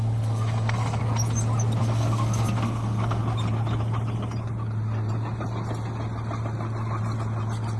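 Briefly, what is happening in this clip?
Heavy diesel earthmoving machinery running steadily under load: a deep, constant engine drone with broad mechanical clatter and grinding over it.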